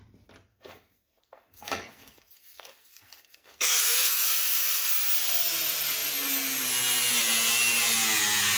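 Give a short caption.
Angle grinder with a cutoff wheel cutting notches into 3-inch PVC pipe clamped in a vise, its pitch wavering as the wheel bites.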